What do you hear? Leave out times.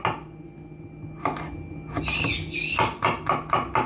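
Knife chopping garlic cloves on a wooden cutting board.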